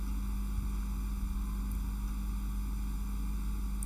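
Steady low electrical hum over a faint even hiss, unchanging throughout, with no other sounds.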